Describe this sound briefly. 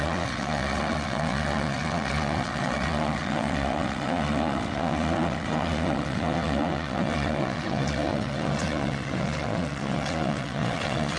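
Ferrari Cromo K60 RS compact tractor engine and a Welger small square baler running together while baling hay, a steady mechanical drone with a busy, rhythmic texture. It grows louder as the outfit comes closer.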